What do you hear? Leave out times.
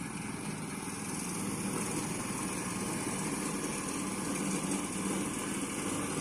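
WOLF-Garten Expert Scooter Pro riding mower's 382cc engine running steadily under load as the machine drives along cutting grass.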